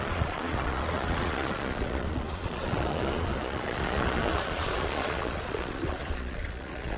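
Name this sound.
ocean waves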